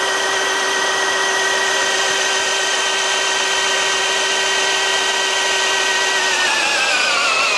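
DeWalt cordless hammer drill driving a large wood auger bit into a log: a steady motor whine that, about six seconds in, drops in pitch and wavers as the drill bogs down under the load. The bit does not quite get all the way in.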